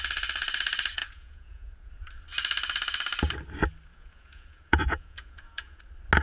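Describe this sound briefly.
Airsoft electric rifles firing on full auto.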